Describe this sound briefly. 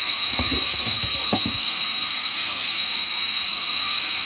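Large vertical band saw running and cutting timber: a steady hissing whine with a high tone, broken by a few knocks of wood being handled.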